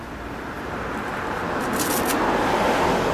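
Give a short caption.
Street traffic noise.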